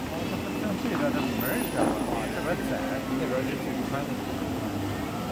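Steady rushing of the Bellagio fountain's water jets spraying, with a crowd talking in the background.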